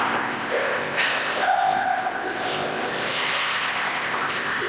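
Ice hockey game in play: a steady scraping hiss of skates carving the ice, with a few voices calling out over it.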